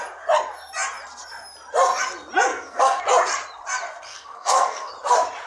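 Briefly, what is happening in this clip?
Dogs barking and yipping almost without pause, many short barks following close on one another and overlapping.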